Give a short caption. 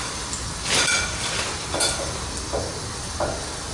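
Oil sizzling steadily in a wok of deep-fried chicken drumsticks, with metal knocks and clinks as a wire skimmer scoops the pieces out and taps against the wok and a ceramic dish.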